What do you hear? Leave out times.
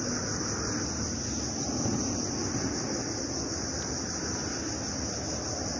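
Steady insect chorus: a continuous shrill drone in two high pitches that does not change, over a low steady rumble.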